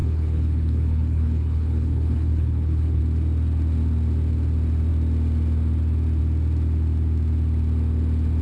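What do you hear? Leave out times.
Cessna 172's piston engine and propeller heard from inside the cabin: a loud, steady low drone at takeoff power through the takeoff roll and climb-out.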